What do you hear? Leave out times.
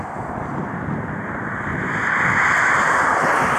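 Bombardier CRJ-700 regional jet's two rear-mounted General Electric CF34 turbofans at takeoff thrust on the takeoff roll.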